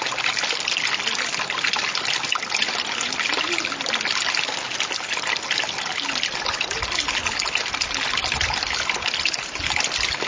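Water trickling and running steadily, a continuous splashing hiss without a break.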